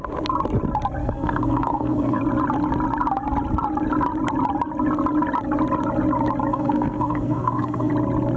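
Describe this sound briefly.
Steady electric hum of aquarium equipment running, with water gurgling and bubbling in the tank.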